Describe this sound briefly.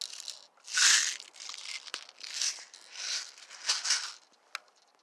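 BB air rifle being handled and reloaded: a long run of small metallic clicks and rattles mixed with rustling.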